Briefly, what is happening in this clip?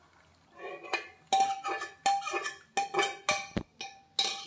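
A steel ladle scrapes and knocks against an aluminium pot and kadai while boiled black gram is scooped and poured out.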